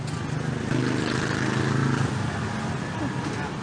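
A motor vehicle engine running close by, with a hiss over its steady hum. It comes in suddenly about a second in and eases off after about a second more, over the murmur of a street crowd.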